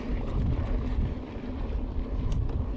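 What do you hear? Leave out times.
Mountain bike rolling along a dirt trail: a steady rush of wind over the microphone and rumble from the tyres.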